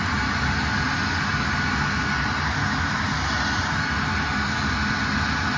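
Shark Vertex cordless vacuum's handheld unit running with nothing attached: a steady high motor whine over rushing airflow.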